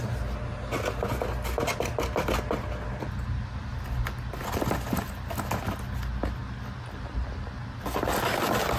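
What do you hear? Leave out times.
Paper and cardboard bus models being handled: irregular rustling and scraping as the boxes are moved and slid along a cloth, with a few light taps.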